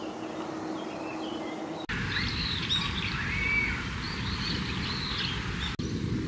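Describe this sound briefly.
Wild birds chirping and calling over a steady outdoor background hiss.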